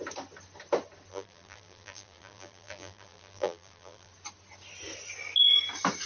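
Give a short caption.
Light clicks and knocks of the sheet-metal end piece and cover being fitted onto an electric baseboard heater.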